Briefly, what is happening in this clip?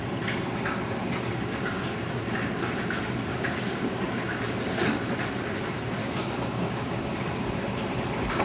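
Heavy hailstorm with rain: a dense, steady clatter of many hailstones striking the house, window glass and street, heard from indoors behind the window.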